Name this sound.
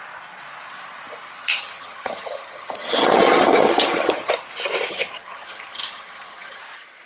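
knife chopping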